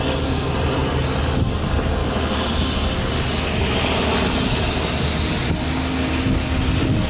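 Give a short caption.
Helicopter running on the ground with its rotor turning: a steady turbine whine over the rotor noise, holding an even level.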